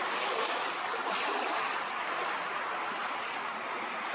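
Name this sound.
waves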